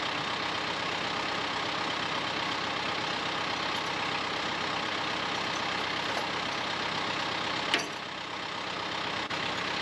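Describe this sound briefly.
A vehicle engine running.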